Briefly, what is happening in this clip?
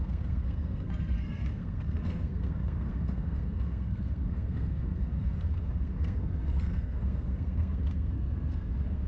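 Airbus A380's four Rolls-Royce Trent 900 engines at takeoff thrust, with the landing gear rumbling over the runway during the takeoff roll, heard from inside the cabin over the wing.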